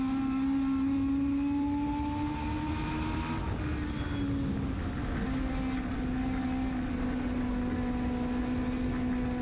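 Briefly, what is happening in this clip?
Legend race car's Yamaha four-cylinder motorcycle engine running hard, heard from inside the cockpit while lapping a short oval.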